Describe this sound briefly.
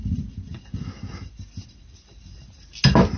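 Plastic rubbing stick burnishing a decor transfer sheet onto a glass jar: several bouts of scratchy rubbing against the film and glass.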